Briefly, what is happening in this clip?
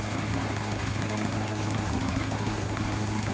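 A small river boat's engine running steadily underway, a loud, even low hum over the rushing noise of the wake.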